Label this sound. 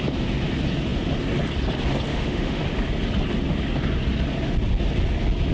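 diesel locomotive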